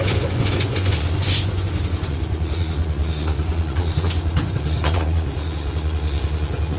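1962 Ford C750 cabover's 332 Y-block V8 idling steadily, a low even pulsing.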